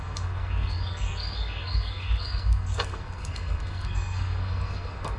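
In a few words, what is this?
songbird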